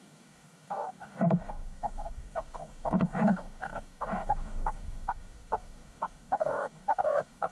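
An animal close by giving a rapid, irregular series of short croaking calls, starting about half a second in and coming thicker toward the end.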